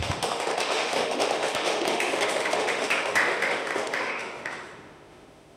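Audience applauding, the claps dying away about four and a half seconds in.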